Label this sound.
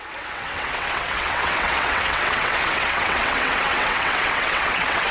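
audience applause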